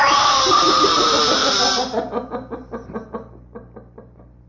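A small child shrieking "Dimwit!" at the top of her voice, a piercing, high-pitched yell held for about two seconds, followed by a run of short laughing pulses, about four a second, that fade away.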